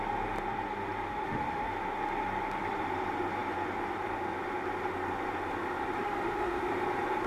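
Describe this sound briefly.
Thundercat racing boat's outboard motor running steadily at speed, with water and wind rushing past the hull, slowly getting a little louder.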